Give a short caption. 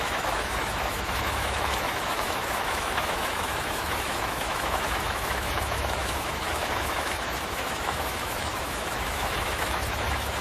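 Steady, heavy rain.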